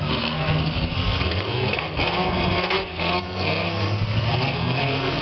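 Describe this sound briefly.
Demolition derby cars' engines running and revving.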